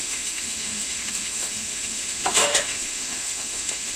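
Butter sizzling as it melts and foams in a hot wok: a steady frying hiss with fine crackles, and a brief louder noise about two and a half seconds in.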